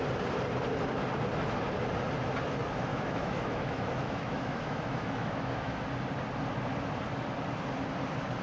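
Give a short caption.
Container freight train's wagons rolling over the rails and a steel truss bridge.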